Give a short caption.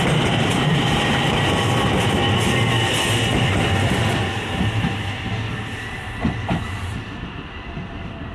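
JR West 227 series electric multiple unit running past close by: a rumble that builds and fades, with wheels clicking over rail joints and a high steady whine while it is loudest.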